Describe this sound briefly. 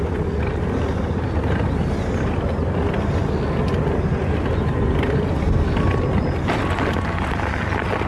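Mountain bike tyres rolling over the planks of a wooden boardwalk, a steady rumble.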